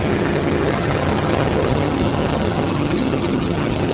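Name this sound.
freight train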